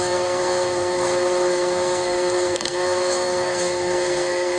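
Electric stand mixer running at a steady speed, its beaters whipping a cream cheese and egg cheesecake filling in a steel bowl. There is one light click a little before halfway.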